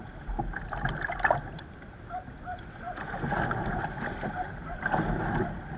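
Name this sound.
kayak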